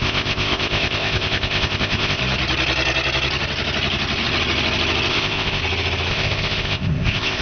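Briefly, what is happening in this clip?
Engine of a 1942 Chevrolet boom truck running as the truck drives, heard from inside the cab.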